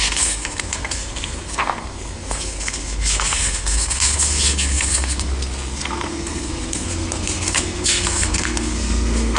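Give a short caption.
Comic-book pages being turned by hand one after another, with quick, irregular paper rustles and flicks.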